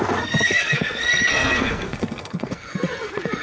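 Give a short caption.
Horses neighing and whinnying over and over, with hooves clip-clopping. Later come four short calls.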